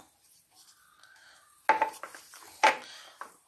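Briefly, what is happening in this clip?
A glass jar being closed with its plastic screw lid and handled on a countertop.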